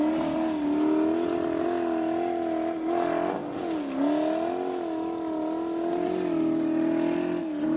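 Formula Offroad hill-climb car's engine running at high revs as it powers up a steep dirt slope. The revs hold mostly steady, with a few short dips as the throttle is lifted: one about midway and two near the end.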